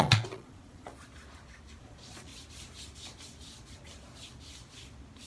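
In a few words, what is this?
rubbing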